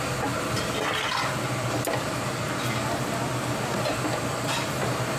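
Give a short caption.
Light clicks and clinks of skewers and a basting brush against the metal grate of a charcoal grill, over steady background noise.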